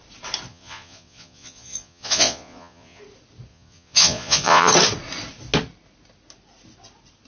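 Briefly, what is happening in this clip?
Hand dismantling of a boombox for scrap: irregular clicks, clatters and rattles of small plastic and metal parts being handled, pulled and put down.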